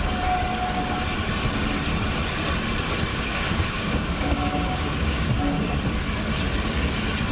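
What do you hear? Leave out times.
Steam train hauled by an Austerity 0-6-0 saddle tank locomotive, moving slowly: a steady rumble of wheels on rail with a constant high-pitched whine held over it.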